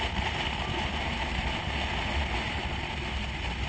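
Motorcycle cruising on an open road: a steady rumble of engine and road noise with a constant rushing haze.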